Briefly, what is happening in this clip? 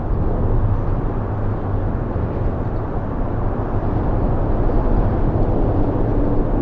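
Continuous low rumble of road traffic on the highway bridge overhead, steady with small swells in loudness and no single vehicle standing out.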